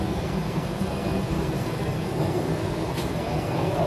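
Batara Kresna diesel railbus running, heard from inside the passenger car: a steady low drone of engine and running gear, with two faint clicks.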